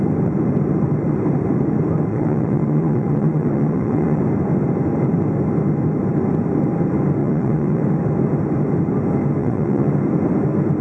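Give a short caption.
Cabin noise of a Boeing 777-200 heard from a seat over the wing during the takeoff roll and liftoff: a steady, loud rush of engine and air noise at takeoff thrust.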